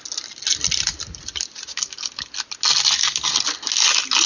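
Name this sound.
card handling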